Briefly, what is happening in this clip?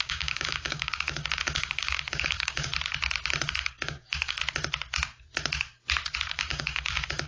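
Continuous fast typing on a modded Redragon K631 65% mechanical keyboard fitted with Agile Moon linear switches, lubed and band-aid-modded stabilizers and Cherry-profile keycaps. The keystrokes run in a dense stream, broken by a few brief pauses.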